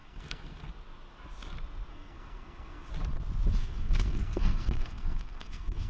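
Wind buffeting the camera microphone, a low rumble that gets much louder about two and a half seconds in, with a few faint clicks.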